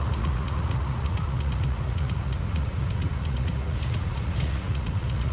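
Yamaha NMAX 155 scooter riding along, its engine and the rush of riding wind on the action camera's microphone making a steady, loud low rumble with no letup.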